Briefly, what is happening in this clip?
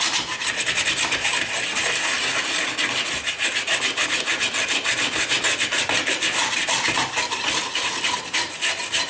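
A cotton swab scrubbing rapidly back and forth over the tinplate body of a toy locomotive, making a dense, rasping rub. The swab is wetted with white spirit to lift the grime.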